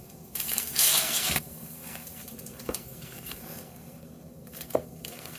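Knife cutting through a slab of toasted sliders on a wooden cutting board: a crunchy rasp of the blade through the bread about a second in, then two sharp single knocks of the knife on the board.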